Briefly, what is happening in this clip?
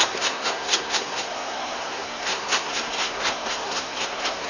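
A stiff flat paintbrush scrubbing gesso onto a paper mache surface.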